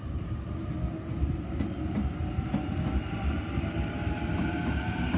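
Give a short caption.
Sydney Trains double-deck electric suburban trains (Waratah and Tangara sets) running past close by: a steady low rumble of wheels on rail with some clatter, and an electric traction whine made of several tones that glide slowly in pitch.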